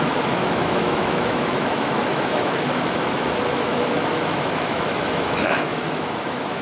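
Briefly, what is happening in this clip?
A steady, even hiss like rushing air.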